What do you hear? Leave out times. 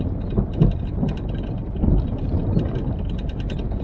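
Military-style Jeep driving on a rough gravel track, its engine running with a steady rattle of the body and fittings and scattered knocks as it rides over bumps.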